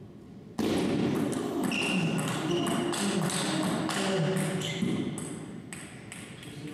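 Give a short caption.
A table tennis ball gives a few separate clicks.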